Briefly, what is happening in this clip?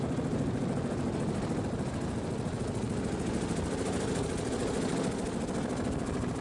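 Helicopter in flight, heard from inside the cabin: engine and rotor running steadily, a loud constant noise with a low hum.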